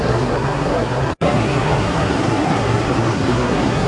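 Steady city street and traffic noise, an even low rumble with hiss, broken by a split-second dropout about one and a half seconds in.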